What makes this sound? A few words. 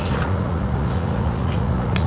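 plastic toys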